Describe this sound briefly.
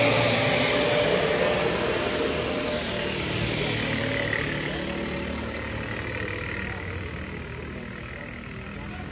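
A motor vehicle driving past close by.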